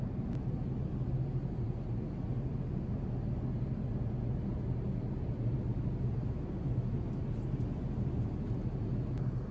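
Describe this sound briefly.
Airbus A380 cabin noise in flight: a steady low roar of engines and airflow.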